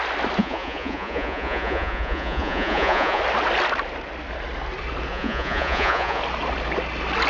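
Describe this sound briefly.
Sea surf.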